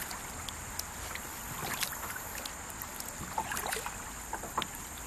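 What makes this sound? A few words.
kayak paddle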